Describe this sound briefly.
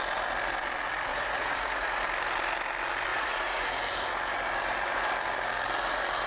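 Cordless electric hedge trimmer running continuously as its blades shear through thuja foliage.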